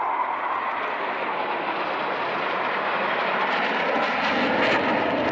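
Jet engine noise from a formation of KAI T-50B trainer jets flying overhead: a steady rush of noise that grows a little louder about two thirds of the way through.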